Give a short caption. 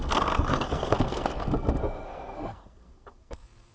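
A car crashing off the road through bushes and small trees, heard from inside the car.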